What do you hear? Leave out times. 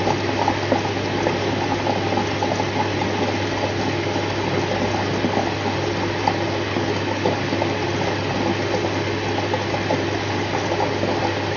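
Water running steadily into the drum of a Miele Novotronic W715 front-loading washing machine as it fills for a rinse, over a steady low hum.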